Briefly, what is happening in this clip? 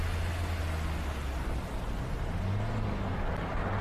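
Car driving slowly over snow and pulling up.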